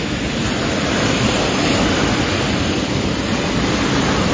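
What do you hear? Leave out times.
Rough-sea surf breaking and washing up a sandy beach, a steady rush of waves, with wind rumbling on the microphone.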